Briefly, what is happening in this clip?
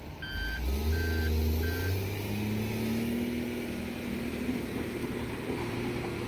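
Heavy diesel engines of excavators and dump trucks running.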